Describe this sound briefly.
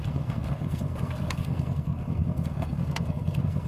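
A small boat's motor running steadily at low speed, a constant low hum, with the light splashing of front-crawl arm strokes breaking the water.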